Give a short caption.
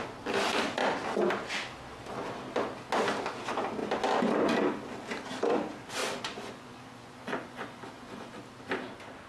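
Thin cedar strips knocking and scraping against each other and the canoe hull as they are handled and fitted by hand: a series of irregular wooden knocks and rubs with short gaps between them.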